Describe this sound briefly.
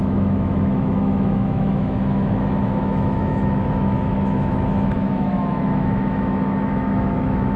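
Tractor engine running steadily, heard from inside the cab as a constant hum.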